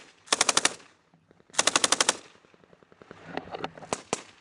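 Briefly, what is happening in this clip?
MK-48 7.62 mm belt-fed machine gun firing short bursts of automatic fire.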